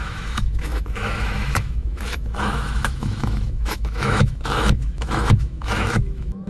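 Kinetic sand being cut and poked with a metal blade and rod: a run of short, crunchy scraping strokes with brief gaps between them, over a steady low hum that stops near the end.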